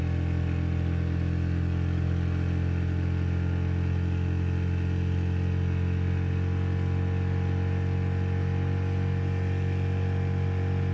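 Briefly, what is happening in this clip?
Hidea 5 hp outboard motor throttled up.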